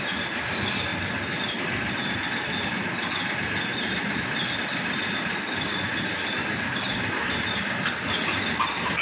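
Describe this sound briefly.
Steady, loud din of a pig barn's piglet pen, with a thin high whine throughout and a few brief sharper sounds.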